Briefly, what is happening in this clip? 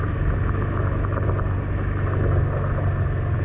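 Honda XL650V Transalp's 650 cc V-twin engine running steadily while riding, with a steady rush of noise over it.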